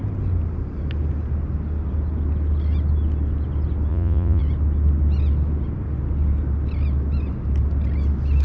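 Steady low rumble outdoors, with a few faint, short, high chirping calls of birds. Right at the end a loud, wavering, high-pitched sound breaks in suddenly as a fish strikes the lure.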